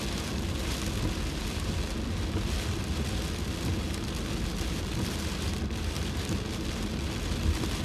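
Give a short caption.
Heavy rain pelting a moving car, heard from inside the cabin, over a steady low rumble of tyres on the wet road, with the windscreen wipers sweeping.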